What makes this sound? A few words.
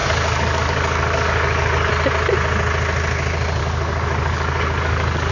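engine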